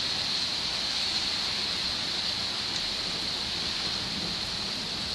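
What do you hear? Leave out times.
Steady rain falling, a continuous even hiss.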